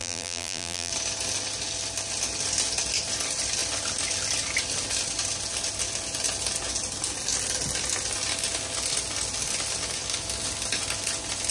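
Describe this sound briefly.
Egg-and-milk-soaked croissants frying in butter in a pan.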